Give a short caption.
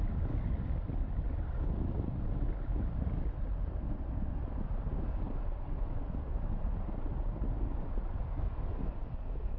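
Steady low wind rumble buffeting the microphone of a moving bicycle, with road traffic running underneath.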